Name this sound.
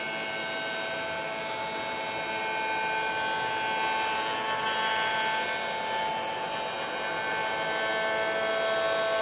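milling spindle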